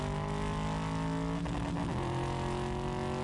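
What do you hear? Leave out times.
Cobra's V8 engine at full throttle on a drag-strip pass, heard from the open cockpit with wind noise: the pitch climbs and drops back at each of several upshifts through the new dual-disc clutch.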